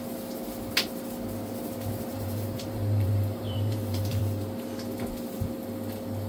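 A steady low hum with a deeper rumble that swells and fades every second or so, and one sharp click about a second in, with a few fainter ticks later.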